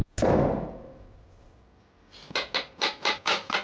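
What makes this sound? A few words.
knife chopping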